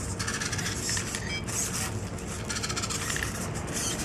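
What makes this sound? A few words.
servo motor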